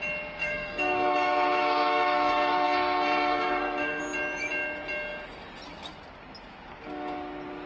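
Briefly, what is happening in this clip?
Diesel locomotive air horn sounding several notes at once.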